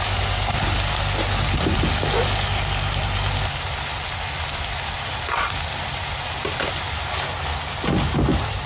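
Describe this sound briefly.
Onion and tomato masala sizzling in hot oil in a nonstick pan, with scattered scrapes and taps of a silicone spatula against the pan as it is stirred.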